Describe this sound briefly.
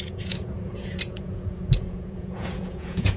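Small metal pistol parts being handled on a rubber gun mat: scattered light clicks and clinks.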